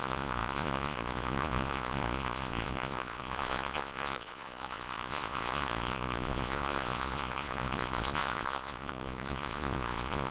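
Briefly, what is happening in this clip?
Wind rushing over the camera's microphone on a fast mountain-bike descent, mixed with the tyres rolling over loose rocky dirt and scattered knocks from the bike over rough ground.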